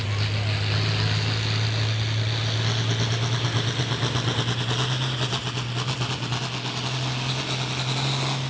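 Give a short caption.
International farm tractor's turbocharged diesel engine at full throttle, pulling a weight-transfer sled, with a high turbo whine over the steady engine note.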